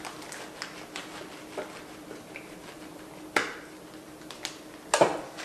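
Plastic bag of shredded Gouda cheese crinkling and rustling as it is shaken over a quiche, with scattered small crackles and two louder sharp ones about three and four and a half seconds in. A faint steady hum sits underneath.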